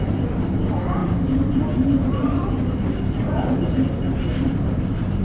neoscenes: Auckland Intl Airport Gate 1